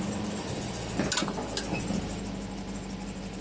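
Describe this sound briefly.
Vehicle engine running low and steady as a Chevy Tahoe is driven up onto a car-hauler trailer.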